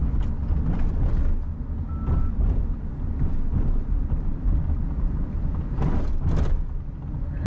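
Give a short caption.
Car driving slowly, a steady low rumble of road and engine noise.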